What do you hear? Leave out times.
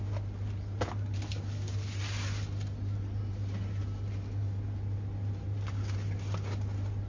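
Restaurant kitchen ambience.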